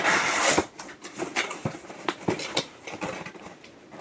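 Cardboard toy box being opened and handled: a rush of cardboard scraping and rustling in the first second, then scattered taps, clicks and rustles.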